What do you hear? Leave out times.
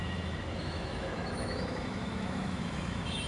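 Road traffic running past on a wet road.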